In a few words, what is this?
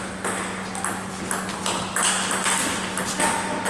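table tennis ball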